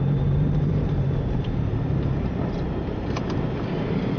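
A 4x4's engine running steadily while driving over sand, with a low engine hum that eases a little over two seconds in under constant driving noise. A few light clicks near the middle.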